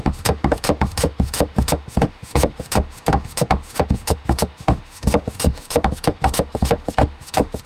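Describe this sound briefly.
Steel cleaver chopping rapidly on a thick wooden chopping block, mincing fish.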